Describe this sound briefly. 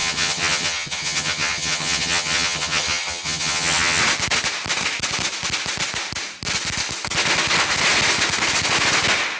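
A long string of firecrackers going off in a loud, rapid, continuous crackle of bangs.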